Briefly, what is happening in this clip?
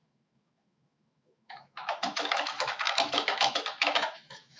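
Typing on a computer keyboard: bursts of rapid keystrokes with pauses between.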